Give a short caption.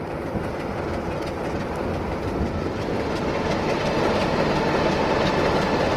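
CFR class 60 (060-DA) diesel-electric locomotive running light, its Sulzer twelve-cylinder engine growing louder as it draws close.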